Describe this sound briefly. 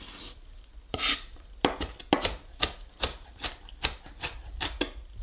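Chef's knife chopping onion on a bamboo cutting board.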